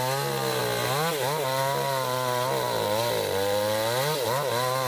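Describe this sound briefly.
Robin two-stroke petrol chainsaw cutting through a felled tree trunk, its engine pitch rising and falling over and over as the chain bites into the wood and eases off.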